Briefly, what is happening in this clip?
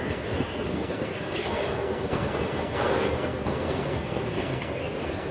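Double-stack intermodal train's well cars rolling past: a steady rumble and rattle of steel wheels on rail that swells and eases as the cars go by, with a few brief high squeals from the wheels.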